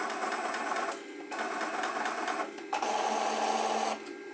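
ODrive-controlled brushless servo motor jogging a CNC-converted mini mill's X-axis table through its belt drive: a steady mechanical whir in a run of short moves, breaking off briefly three times.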